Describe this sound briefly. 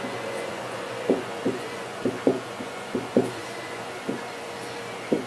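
Dry-erase marker writing on a whiteboard: about a dozen short, irregular taps and strokes of the tip against the board, over a faint steady hum.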